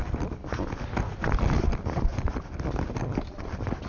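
Footsteps climbing concrete steps, a string of uneven knocks over a low rumble on the handheld microphone.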